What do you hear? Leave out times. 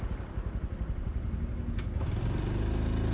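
Honda Super Cub C125's air-cooled 125 cc single-cylinder engine and exhaust on the move.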